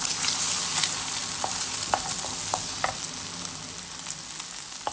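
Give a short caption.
Sliced onions sizzling in hot oil in a frying pan while a wooden spatula stirs and scrapes them, with scattered light taps and pops.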